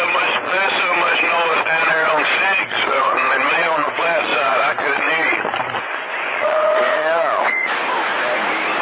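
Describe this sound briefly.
A voice talking over a CB radio receiver on channel 28, a long-distance skip signal.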